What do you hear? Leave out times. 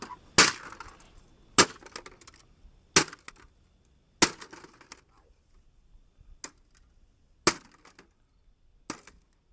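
A wooden club with a heavy bolt through its head smashing a plastic printer: about a dozen sharp blows with plastic cracking and breaking.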